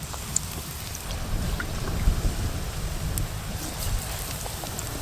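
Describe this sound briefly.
Besan-battered eggplant slices sizzling as they deep-fry in hot oil in a metal wok, a steady crackle of popping oil.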